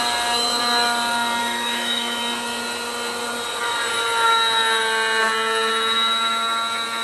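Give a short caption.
Router motor whining steadily as it spins a chamfer bit, with the bit cutting a chamfer into the inside edge of an aluminum ring. It is loudest over the first two-thirds.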